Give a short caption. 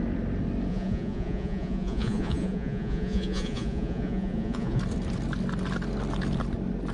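Small outboard motor running steadily, pushing an inflatable boat along at trolling speed.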